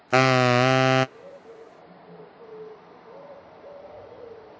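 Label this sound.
toucan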